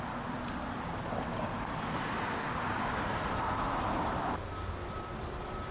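Steady rumble and rushing noise of a train running, heard from the locomotive cab. About four and a half seconds in the sound cuts abruptly to a different steady background with a high pulsing trill and a thin steady tone.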